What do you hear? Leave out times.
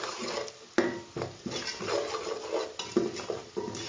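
A steel ladle stirs dry spices into onions frying in hot oil in a metal pot, scraping and clinking against the pot over the frying sizzle.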